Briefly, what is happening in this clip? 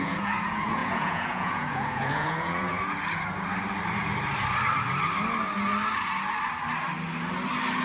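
Drift cars running in a line around a course, engines revving up and down as the drivers work the throttle, with continuous tyre squeal.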